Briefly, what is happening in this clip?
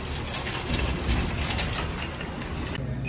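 Metal wire shopping cart rattling and clanking as a cart with a jammed wheel is wrestled free and pushed, wheels rumbling on concrete.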